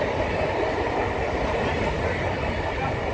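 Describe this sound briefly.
Diesel-hauled container freight train passing close by, slowing for a red signal.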